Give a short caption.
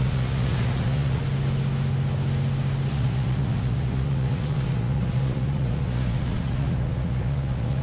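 Tour boat's engines running with a steady low drone, over wind on the microphone and rushing water along the hull.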